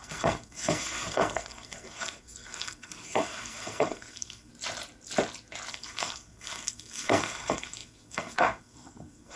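A spatula stirring and folding a thick, mayo-bound chickpea-and-jackfruit salad in a plastic mixing bowl: faint, irregular strokes and scrapes, the two strongest about a second in and near the end.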